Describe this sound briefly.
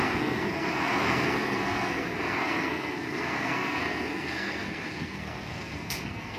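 Heavy diesel engines of a bulldozer and dump trucks working, their pitch rising and falling as they rev.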